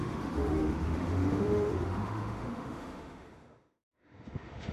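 Street traffic: vehicle engines running and passing. The sound fades out to a brief silence about four seconds in, then gives way to a faint background of another recording.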